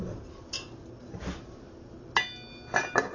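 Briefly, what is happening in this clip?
Metal cookware clanking: knocks as a heavy pot is handled and set down.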